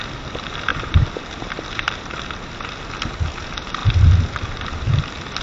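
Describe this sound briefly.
Underwater reef ambience: a steady faint crackle of fine clicks over a hiss, with a few short low thumps.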